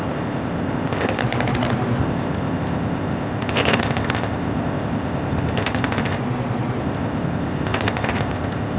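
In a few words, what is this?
hand fan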